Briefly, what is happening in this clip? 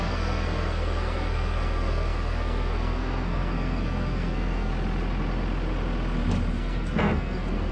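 Heavy vehicle engine running steadily while lumber is loaded onto a flatbed, its note shifting a few times.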